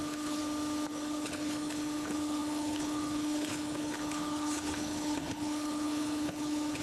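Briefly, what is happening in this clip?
A steady mechanical hum with a constant low tone, under a wash of machine noise and scattered light clicks and knocks.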